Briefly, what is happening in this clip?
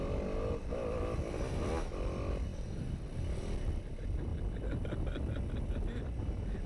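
Motorcycle engine running under way, heavily buffeted by wind on the microphone.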